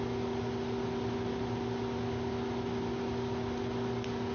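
Steady machine hum with a few fixed tones under a low hiss. One light click comes about three and a half seconds in, as the injection pump's small metal parts are handled.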